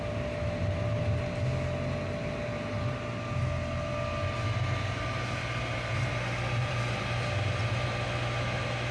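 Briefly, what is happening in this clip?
A new 1.5 HP Water Ace sprinkler pump motor running steadily with a low hum and a thin high-pitched squeak, which sounds kind of like a bearing.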